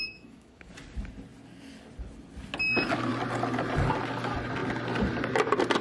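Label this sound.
ice cream maker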